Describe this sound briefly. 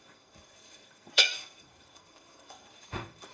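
Two sharp clatters of kitchenware being handled.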